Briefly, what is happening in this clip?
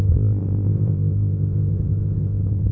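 Yamaha MT-07's 689 cc parallel-twin engine running at low, changing revs while riding in slow traffic.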